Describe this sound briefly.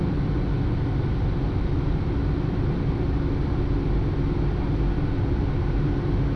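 Airliner cabin noise during climb-out after takeoff: the steady drone of the jet engines and rushing air, with a steady low hum under it.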